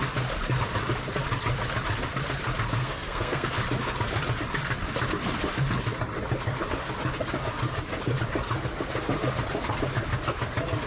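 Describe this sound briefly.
Water sloshing and churning close against a moving pedal boat: a steady, noisy wash with an uneven low rumble.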